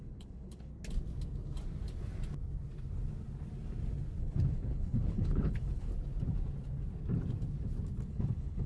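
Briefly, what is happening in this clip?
A car's engine and tyre noise heard inside the cabin as it drives on a paved road, a steady hum with scattered light clicks.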